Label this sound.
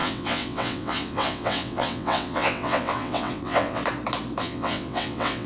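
mixing bowl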